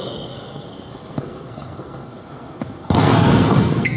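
A basketball bouncing once on a hardwood gym floor: a single sharp hit about three seconds in, after a quiet stretch of room noise.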